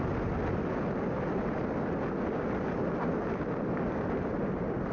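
Steady wind noise buffeting the microphone of a camera riding on a moving bicycle.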